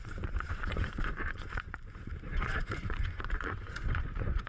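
Dry brush and twigs crackling and snapping in quick irregular clicks as a person reaches and pushes through the branches, with a low rumble of rubbing close to the microphone.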